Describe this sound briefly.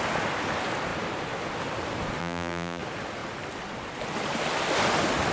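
Ocean surf: waves breaking and washing up a shore.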